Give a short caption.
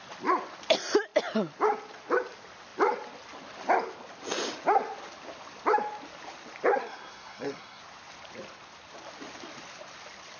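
A dog barking repeatedly at dogs playing in a river, over the steady rush of the stream.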